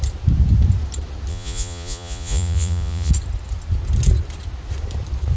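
Metal climbing gear (cams and nuts racked on carabiners) clinking and jangling in short, irregular jingles, over uneven low rumbling.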